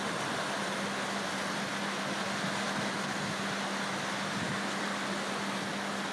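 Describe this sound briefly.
Small waves breaking and washing up on a sandy beach: a steady rushing hiss of surf.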